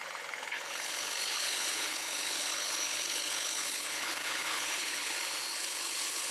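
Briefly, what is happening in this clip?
Scroll saw running and cutting birch plywood, a steady machine noise whose hum changes a few times.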